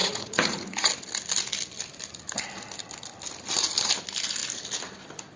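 Clear plastic shrink wrap crinkling and tearing as it is peeled off a stack of ceramic poker chips, in irregular crackles that thin out near the end.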